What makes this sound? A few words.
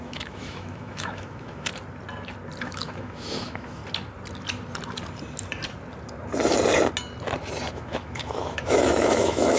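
noodle slurping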